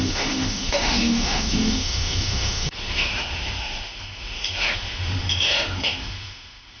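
Sliced onion and minced ginger sizzling in hot oil in a wok while a metal spatula stirs and scrapes across the pan. A little past two and a half seconds in, the sizzle drops off and the spatula strokes stand out.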